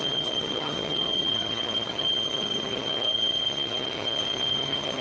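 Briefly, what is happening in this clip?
Ambulance backup beeper.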